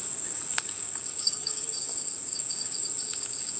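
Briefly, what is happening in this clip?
Insects chirring in a steady, high, unbroken drone.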